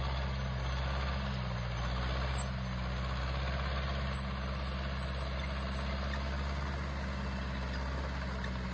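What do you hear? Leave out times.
Heavy diesel engine of a bulldozer working, a steady low drone.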